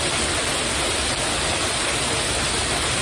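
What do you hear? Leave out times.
Heavy rain falling steadily on a porch roof overhead, a dense, even hiss that never lets up.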